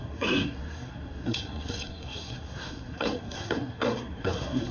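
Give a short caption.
Fingers mixing rice and chicken curry on a steel plate.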